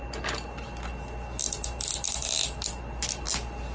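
Plastic pens and highlighters clattering and clicking against each other as they are picked out of a loose pile, with a quick run of sharp clicks about halfway through and one more click near the end.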